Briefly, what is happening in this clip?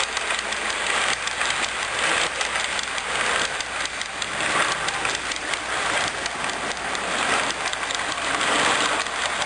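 OO gauge model train running past on the track.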